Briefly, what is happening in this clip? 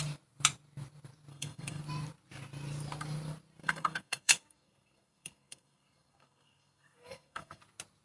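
A click-type torque wrench ratchets a spark plug down into an aluminium-head Gamma 1.6 engine, making a run of sharp metallic clicks.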